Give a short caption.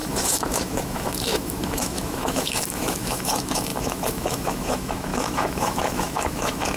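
Close-miked chewing of a mouthful of Spam kimchi fried rice with a fried quail egg: a steady run of small wet mouth clicks and smacks.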